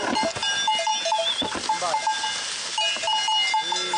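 Cowbells on walking cattle clanging irregularly, several strikes a second. A short low call comes about three and a half seconds in.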